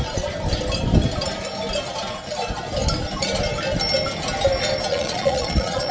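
Bells on a grazing flock of sheep ringing, many at once in an irregular, continuous jangle.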